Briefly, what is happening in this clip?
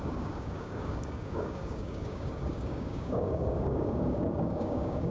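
Heavy rain pouring steadily.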